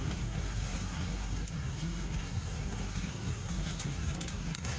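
Steady low rumble of a vehicle travelling along a city street, with wind noise on the microphone.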